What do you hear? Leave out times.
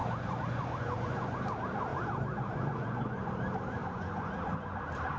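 Fire truck siren sounding in a fast yelp.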